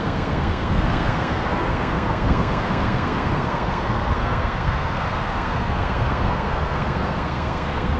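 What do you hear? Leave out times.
City street traffic noise.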